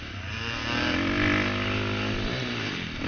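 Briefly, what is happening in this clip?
Motocross dirt bike engine heard from on board.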